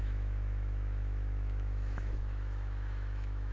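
Steady low electrical mains hum with a stack of overtones, picked up by the recording chain, with one faint click about two seconds in.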